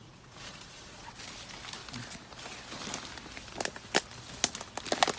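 Footsteps pushing through dense undergrowth, with twigs snapping and leaves rustling; the snaps come quicker and louder over the last few seconds.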